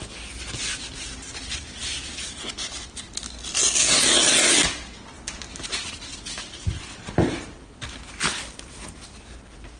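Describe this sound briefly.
A cardboard mailer being torn open by hand.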